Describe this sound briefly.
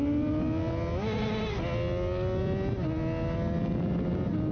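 Yamaha XJ6's ECU-remapped 600 cc inline-four engine accelerating at full throttle.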